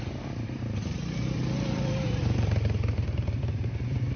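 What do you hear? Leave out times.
ATV engine running while riding, its level rising and falling a little.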